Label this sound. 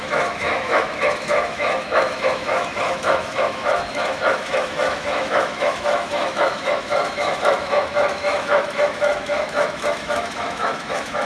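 model train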